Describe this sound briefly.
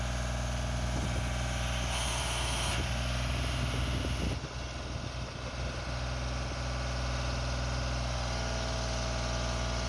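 Genie S-45 boom lift's engine running steadily while the boom is raised, its note shifting slightly a few times.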